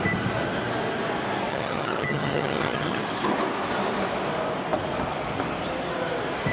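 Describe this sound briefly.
Radio-controlled short-course trucks racing on a dirt track: a steady wash of high motor and gear whine, with brief whining tones that rise and fall as the trucks accelerate and brake.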